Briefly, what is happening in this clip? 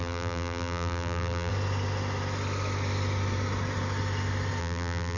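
Tractor engine running at a steady speed as it tows a ride wagon, a constant low drone, with wind rushing over the microphone.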